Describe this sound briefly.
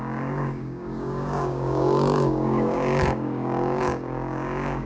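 A truck doing a burnout: the engine is held at high revs while the spinning rear tires squeal.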